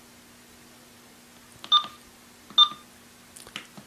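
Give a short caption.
Uniden SDS100 handheld scanner beeping as its keypad buttons are pressed during setup.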